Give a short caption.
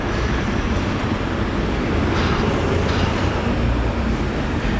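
Steady city background noise.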